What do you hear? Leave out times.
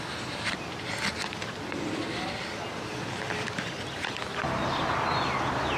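Morakniv 106 sloyd knife slicing shavings off an alder spatula handle.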